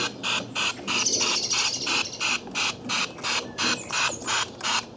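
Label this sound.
model locomotive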